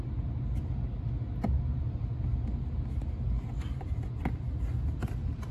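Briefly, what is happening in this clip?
Steady low rumble, with scattered light clicks and taps from fingers working on the plastic dashboard trim around a Toyota 4Runner's instrument cluster.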